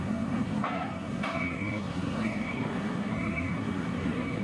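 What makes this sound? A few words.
fire truck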